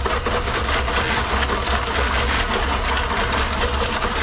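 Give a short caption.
Electric drain-cleaning machine running steadily, its spinning cable fed into an open cast iron drain pipe to clear a clogged line.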